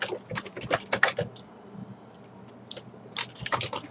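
Typing on a computer keyboard: a quick run of keystrokes, a pause of about a second with only a couple of taps, then another run near the end.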